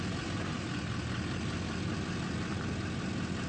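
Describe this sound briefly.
A dump truck's engine runs while its tipped bed unloads mulch.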